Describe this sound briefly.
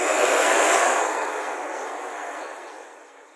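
A vehicle passing by.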